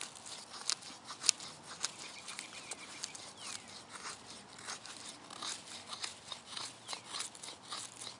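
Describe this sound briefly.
Leatherman Wave multi-tool blade shaving thin curls off a dry wooden stick to make a feather stick: a steady run of short scraping strokes, each ending in a small click against the wood.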